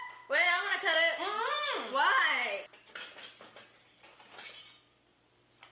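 Wordless vocalizing by a person, about four swooping rises and falls in pitch over a couple of seconds, followed by light clinks of kitchenware.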